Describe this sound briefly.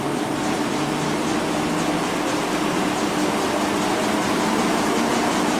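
Müller Martini Progress two-colour web offset printing press running: a steady, continuous mechanical din with a droning hum.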